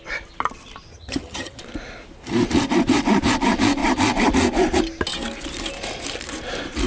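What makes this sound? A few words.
saw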